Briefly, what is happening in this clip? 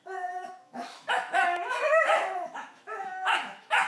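Vizsla puppy and adult Vizsla barking at each other in play: runs of short, rapid barks and yips, broken by a few brief pauses.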